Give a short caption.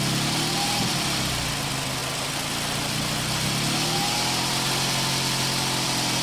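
Car engine being run up slowly from idle on the throttle.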